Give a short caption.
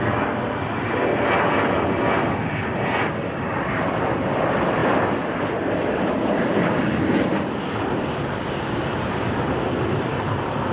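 Boeing 737 airliners' jet engines at takeoff power: a steady, loud rush of jet noise.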